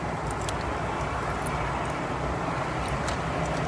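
Steady low rumble of a car's cabin, with a few faint clicks from eating.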